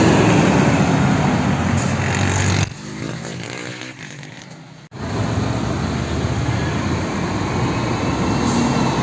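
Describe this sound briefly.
City buses, including articulated buses, driving past on a road: diesel engines running and tyre noise, in several short clips with abrupt cuts.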